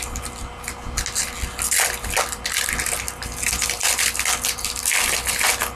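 Foil trading-card pack wrapper crinkling and cards being handled, in irregular scratchy crackles that bunch up about one and a half seconds in and again toward the end.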